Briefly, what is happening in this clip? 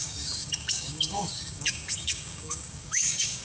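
A quick run of short, high-pitched squeaky chirps, each a sharp up-or-down sweep in pitch.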